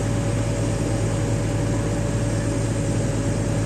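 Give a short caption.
ROC D40 rock drill rig running steadily while its rock drill bores into the rock face: a continuous loud mechanical din over an engine hum.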